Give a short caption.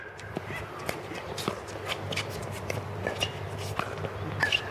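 Pickleball rally: paddles striking a hard plastic pickleball, plus the ball's bounces, as a string of sharp pops.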